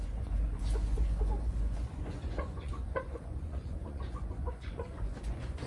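Brown hens clucking in short, scattered calls, over a steady low rumble.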